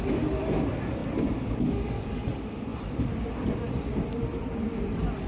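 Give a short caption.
ICF passenger coach running on the track: a steady low rumble of wheels on rails.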